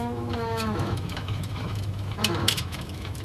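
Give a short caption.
Sheet steel being worked by hand through a bead roller's rollers to form an offset step: scattered clicks, scrapes and light metallic rattles, irregular rather than rhythmic.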